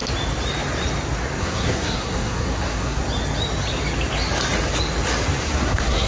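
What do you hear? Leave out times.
Pond-side ambience: a steady low background noise with small birds giving short chirps now and then, and a few faint clicks.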